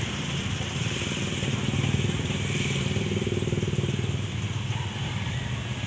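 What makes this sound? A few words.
diesel engine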